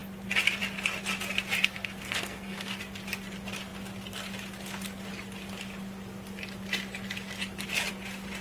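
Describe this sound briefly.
Plastic bags crinkling and packing rustling as items are handled and lifted out of a cardboard box.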